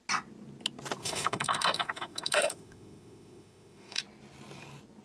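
Light clicks and taps of a smartphone being set into a small popsicle-stick stand on a hard tabletop: a quick run of taps over the first few seconds, two of them louder, then one more click near the end.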